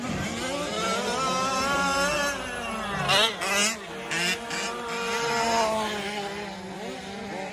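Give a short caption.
Several radio-controlled 4WD racing trucks run together, their motors rising and falling in pitch as they accelerate and brake around the dirt track. Occasional sharp knocks are heard among them.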